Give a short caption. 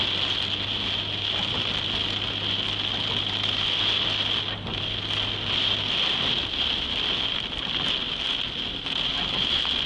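Heavy storm rain pounding on a car's windshield and roof, heard from inside the car, with a low steady engine hum underneath.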